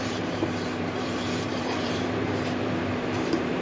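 A steel ladle stirring grated bottle gourd through hot milk, rubbing and scraping against the inside of a stainless-steel saucepan, with a steady low hum underneath.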